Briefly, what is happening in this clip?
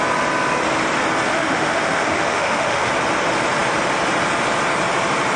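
Concrete mixer truck's engine running steadily.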